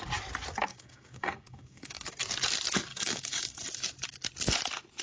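A hockey card pack wrapper being torn open and crinkled by hand. The rustling is sparse at first and turns dense about two seconds in, with one sharp click near the end.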